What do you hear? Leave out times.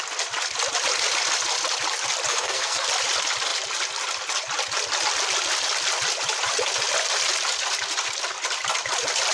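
Water rushing and splashing at a water-wheel-driven pump, a steady churning with a fast, uneven low pulsing underneath.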